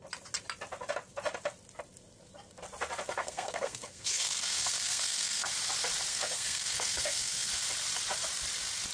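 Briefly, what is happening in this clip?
A few knocks and clicks.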